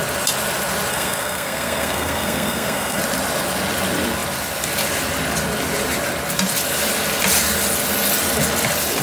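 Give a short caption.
Chicken sizzling and bubbling in a sweet sauce in a frying pan.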